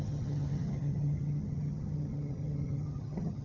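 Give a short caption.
Cat C15 inline-six diesel engine of an International 9300 dump truck, heard from inside the cab, pulling under load. Its note rises and falls several times as the truck works through the gears of its 18-speed transmission, with road and wind hiss underneath.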